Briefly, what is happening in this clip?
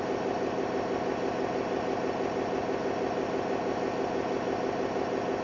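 Narwal Freo base station washing the docked robot's mop pads: a steady motor hum with the spinning mops scrubbing, running on until the wash cycle finishes.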